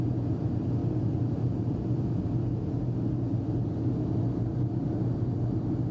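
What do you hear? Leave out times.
Avro RJ100's Honeywell LF507 turbofan engines running steadily, heard from inside the cabin: a continuous low hum with a faint whine.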